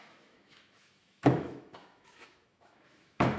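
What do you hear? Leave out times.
Three thick wooden blocks set down one at a time on a workbench top. Each lands with a single wooden knock.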